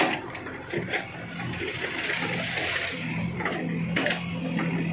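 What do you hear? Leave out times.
Diesel engine of a JCB backhoe loader running steadily.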